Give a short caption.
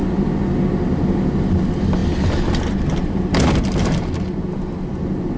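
Cargo van driving through town streets, heard from inside the cab: steady engine and road rumble.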